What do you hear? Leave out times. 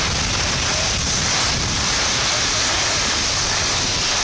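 Steady rushing wind noise on the phone's microphone while moving down a ski slope, with a continuous hiss of snow.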